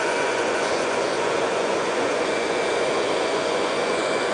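Tefal ActiFry air fryer switched on for a test run after repair: its hot-air fan running with a steady whirring hiss and a faint steady whine.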